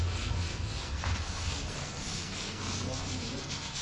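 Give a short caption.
Wood being sanded: a steady rough rubbing and scraping, with irregular sharper strokes over a continuous low hum.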